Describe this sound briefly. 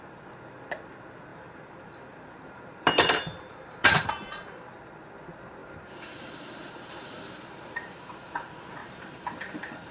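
Glass and metal kitchenware clinking: a couple of sharp knocks.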